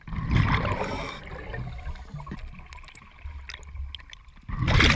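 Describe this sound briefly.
Scuba regulator breathing underwater: loud rushes of exhaled bubbles.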